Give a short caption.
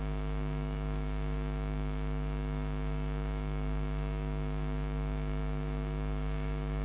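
Steady electrical mains hum, a low buzzy drone made of many evenly spaced tones, holding at an even level.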